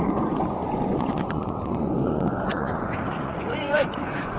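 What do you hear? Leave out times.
Sea surf washing and churning around a camera held at the water's surface: a steady rush of water noise. A few short high voice calls cut through it.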